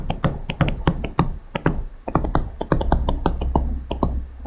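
Light, irregular clicks and taps of a stylus tip on a tablet screen during handwriting, several a second with short pauses.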